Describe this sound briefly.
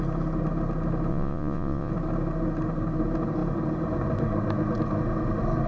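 Jet ski engine running steadily while riding, with water rushing and splashing against the hull.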